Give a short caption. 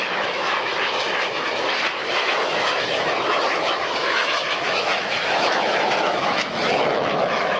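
Aermacchi MB-339 jet trainer's Rolls-Royce Viper turbojet, loud and continuous as the jet flies its display.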